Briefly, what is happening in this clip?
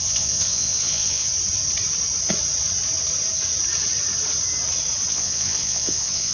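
Steady, high-pitched outdoor insect chorus.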